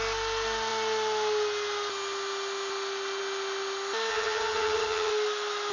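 Horizontal slot mortiser's spinning bit cutting a mortise in cherry: a steady high motor whine that dips slightly in pitch twice as the bit takes load in the wood.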